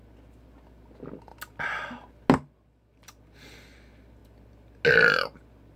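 A man burping as he drains a 24 oz can of Steel Reserve malt liquor. There is a sharp click about two seconds in, and a loud half-second burp about four and a half seconds in.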